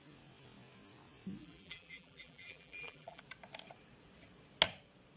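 Light handling clicks and taps of a small plastic mini air cooler and its cable, ending in one sharp click about four and a half seconds in as the DC barrel plug is pushed into the cooler's power jack.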